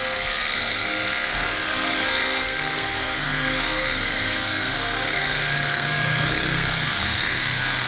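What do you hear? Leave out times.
Electric pet clippers running steadily with an even hum as they shave through a dog's heavily matted coat.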